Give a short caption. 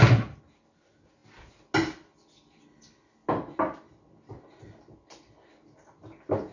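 Scattered knocks and clatters of kitchen work at a wooden worktop.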